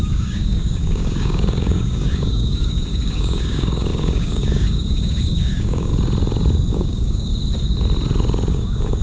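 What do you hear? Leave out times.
A cat purring steadily.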